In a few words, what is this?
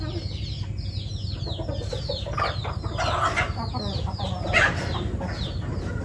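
chicken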